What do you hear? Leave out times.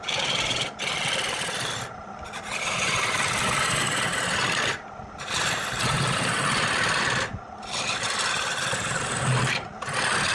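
Wood being worked by hand with a scraping, abrasive tool, a rasp or similar, in repeated strokes.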